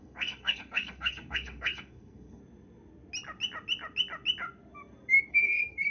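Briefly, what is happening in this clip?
Cockatiel calling: two quick runs of short, repeated chirps.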